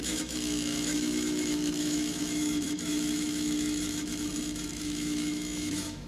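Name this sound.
EEG machine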